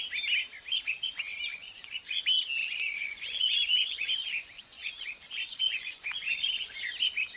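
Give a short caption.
Nestling birds in the nest begging with dense, rapid high-pitched chirps throughout.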